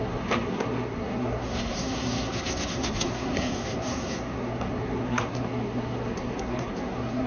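Crinkling and rustling of a small plastic-and-paper sterile wrapper being peeled open and handled for a couple of seconds, with a few light clicks before and after. A steady low hum runs underneath.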